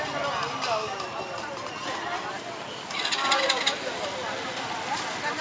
St, St, Chanayetharsan Tsp, Mandalay, Myanmar (Birma) - market. mandalay.
market. mandalay. 27th street.